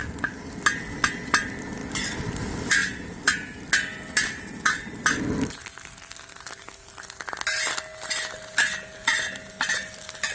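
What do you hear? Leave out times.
Eggs sizzling on a hot, freshly seasoned carbon-steel discada while a metal spatula scrapes and taps across the steel again and again, over the steady roar of a propane crawfish burner.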